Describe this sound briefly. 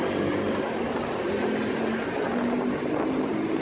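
Small motorcycle engine running as the bike rides along, its note rising and falling with the throttle, heard from the pillion with wind rushing over the microphone.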